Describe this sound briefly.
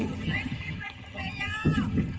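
Indistinct voices of people talking and calling out.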